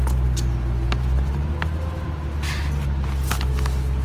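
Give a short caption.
Paper flour bag crinkling and flour pouring into a metal mess tin: a few sharp rustles and taps.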